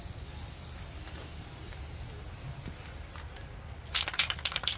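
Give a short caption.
Aerosol spray-paint can hissing in long steady passes, broken by short spells of rapid rattling: the can being shaken, its mixing ball knocking inside.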